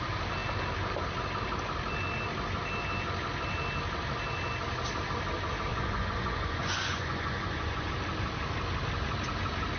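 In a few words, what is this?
backup alarm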